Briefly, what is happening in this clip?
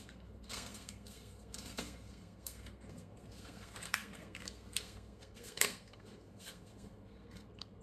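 Clear plastic packaging sleeve crinkling as it is handled and opened.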